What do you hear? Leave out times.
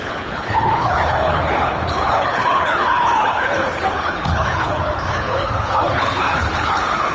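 Basketball being dribbled on a hardwood court, with short shoe squeaks, under a steady murmur of crowd chatter echoing in a large arena.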